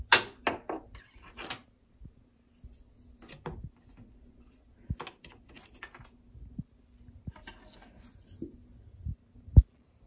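Irregular bursts of scraping and clicking as something is poked and rubbed along the narrow gap beside a countertop edge to fish out a dropped cotton swab, with a few dull knocks, the loudest near the end. A faint steady hum lies underneath.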